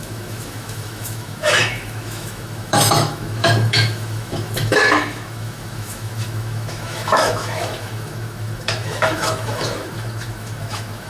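A spatula scraping and knocking against a kadai and a cooking pot as fried vegetables are scraped out and stirred into chicken. It makes a handful of sharp clatters, the loudest about three and five seconds in, over a steady low hum.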